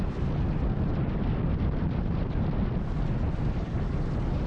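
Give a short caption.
Wooden roller coaster train racing along its track at speed: a loud, steady rumbling rush of wheels on track, mixed with heavy wind buffeting the microphone.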